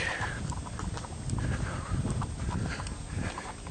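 Footsteps on bare dirt, irregular and uneven, with the rustle of a handheld phone camera being carried.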